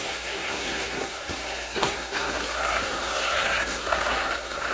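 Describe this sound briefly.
Snow shovel scraping across an icy concrete driveway.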